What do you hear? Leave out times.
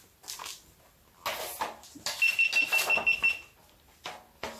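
Paper pages of a hardcover picture book being leafed through, in a series of short rustling swishes.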